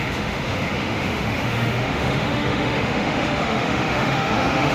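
Steady rumble and hiss of city street traffic heard from an elevated platform, with a few short, high rising-and-falling whistling glides in the first half.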